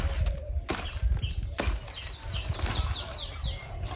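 Three sharp chops of a sickle blade hacking into the thick stalk of a garden cabbage, about a second apart. A bird calls behind them in a quick run of falling chirps.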